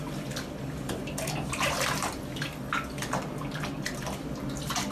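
Water splashing in irregular bursts as a ferret's legs are rinsed by hand in a bath, with a few louder splashes.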